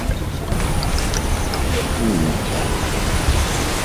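Steady outdoor background noise, an even hiss over a low rumble, with a faint voice heard briefly about halfway through.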